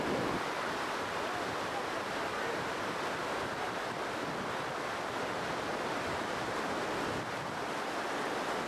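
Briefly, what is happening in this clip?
Fast mountain river rushing over rocks: a steady, even rush of water.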